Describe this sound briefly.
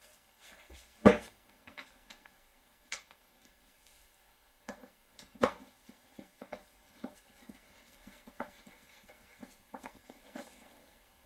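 Light clicks, taps and knocks of plastic and metal parts as a baby stroller wheel's fork, bearing and axle bolt are fitted and worked with a screwdriver.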